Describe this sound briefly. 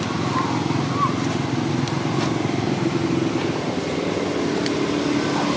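Steady low drone of motor vehicle engines, like road traffic.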